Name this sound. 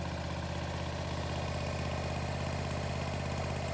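engine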